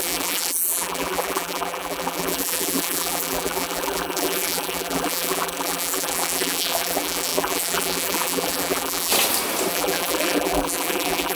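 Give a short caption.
Sole fish frying in coconut oil in a pan: a steady sizzle, with a few clicks and knocks.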